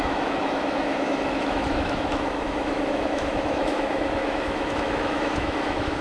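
Alstom diesel-electric locomotive's Pielstick diesel engine running under power as the train pulls away, a steady drone over a low rumble.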